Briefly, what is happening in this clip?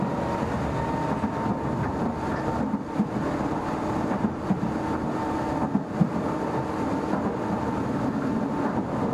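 Meitetsu 6000 series electric train running, heard from inside the car: motor whine over the rumble of wheels on rail, the whine slowly falling in pitch as the train slows.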